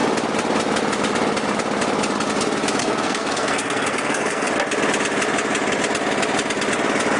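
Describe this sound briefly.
Craftsman T110 riding lawn mower engine starting on the key and running steadily.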